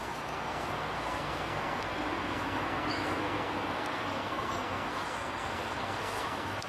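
Steady rumble of road traffic, with a few faint bird chirps.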